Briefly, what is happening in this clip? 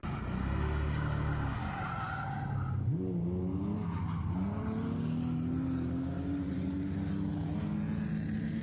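Drift cars sliding sideways with engines revving up and down again and again and tyres squealing on the asphalt.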